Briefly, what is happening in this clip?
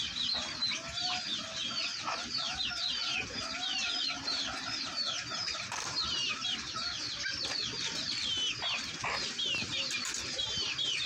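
Poultry-yard birds calling: a continuous stream of high, quick downward chirps.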